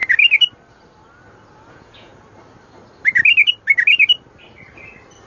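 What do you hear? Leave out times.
White-eared bulbul (Iraqi bulbul) singing.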